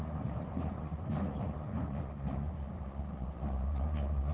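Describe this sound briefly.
SU160 diesel locomotive running as it pulls a passenger train away, its engine a steady low drone. The wheels knock sharply several times as they pass over rail joints and points.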